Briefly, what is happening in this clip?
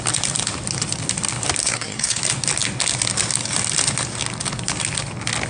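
Clear plastic kit bag crinkling and crackling as grey plastic sprues inside it are handled.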